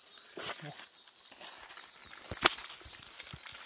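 A few low knocks and one sharp click about two and a half seconds in: hard objects set down on river pebbles.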